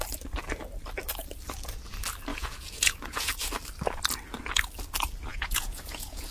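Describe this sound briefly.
A person biting into and chewing a crunchy, dark-red, frosty food: dense, irregular crisp crunches and crackles.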